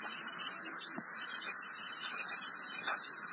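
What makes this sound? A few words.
frying food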